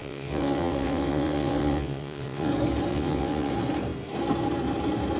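Axis drives of a Weiler Primus CNC lathe traversing the carriage: a steady motor whine in four short moves of a second or so, each cut by a brief pause. These are the axes' first test moves under a new LinuxCNC control.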